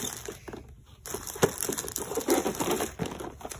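Thin plastic shrink-wrap crinkling as it is peeled off a cardboard toy box, in fits and starts with a short lull about half a second in.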